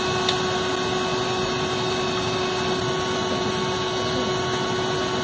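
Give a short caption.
Steady cabin noise inside an airliner: a constant hum over an even rushing noise, with no change throughout.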